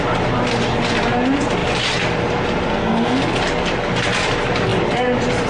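Brief rustles and clicks of seasoning containers and a plastic bag of grated parmesan being picked up and handled, over a steady background hum.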